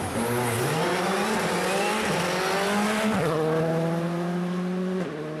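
Škoda Fabia rally car's turbocharged four-cylinder engine accelerating hard through a corner. Its note climbs steadily, drops sharply at a gear change about three and a half seconds in and holds high, then steps down lower near the end as the car pulls away.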